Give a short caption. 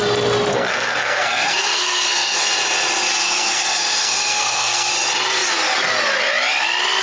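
Power saws cutting wood.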